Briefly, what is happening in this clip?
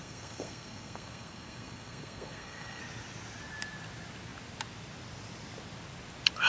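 A man drinking a mug of beer in long swallows, with small throat clicks and gulps.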